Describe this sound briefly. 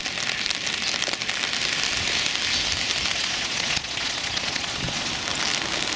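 Steady hiss of rain falling on a wet road.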